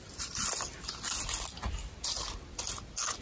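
Potato chips crunching and crackling as they are crushed by hand and crumbled onto a chili cheese dog, in several irregular bursts, the strongest about half a second in and near the end.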